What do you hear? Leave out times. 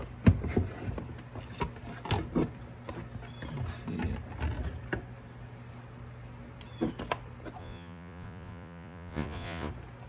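Hands working plastic push pins and a plastic coolant reservoir loose from an ATV's plastic shroud: irregular clicks, knocks and scrapes of plastic on plastic, with a steady low hum behind.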